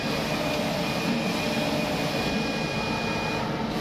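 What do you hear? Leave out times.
Roland LEC-330 UV printer/cutter running a print: steady machine noise from the printer.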